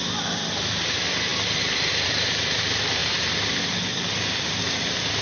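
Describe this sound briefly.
Steady chorus of insects chirring, holding at an even pitch and level, with a faint low hum underneath and a few soft clicks.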